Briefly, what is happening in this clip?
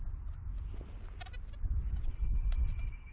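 Uneven low rumble of handling and wind noise on the microphone as a hand moves right up against it.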